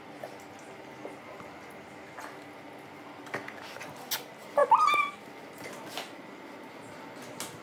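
German Shepherd dog giving one short, high whine about halfway through, with a few sharp clicks just before it.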